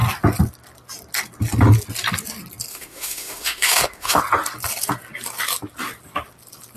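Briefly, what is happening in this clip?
Plastic jewelry packaging rustling and crinkling as it is handled and opened, with scattered small clicks.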